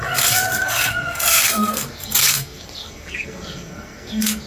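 German shepherd puppy eating wet rice and mutton gravy from a bowl: a run of repeated wet chomping and smacking sounds, some sharp and loud. A thin, slightly falling tone is held for about two seconds near the start.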